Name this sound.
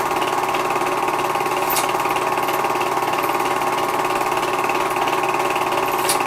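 film projector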